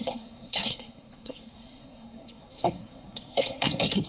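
Computer keyboard keys tapped and a mouse clicked in a few scattered strokes, as a command and a value are typed in.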